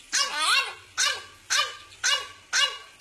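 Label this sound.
dog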